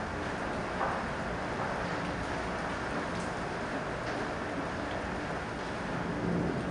Soundscapes > Nature
Indoor rainy night. 07/16/25 Recorded with Sound Devices 633 and Audiotechnica AT875R (AB Stereo Bar).
indoor, rain, weather